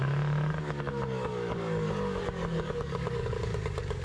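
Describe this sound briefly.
Nissan 18 hp two-stroke two-cylinder outboard motor blipped.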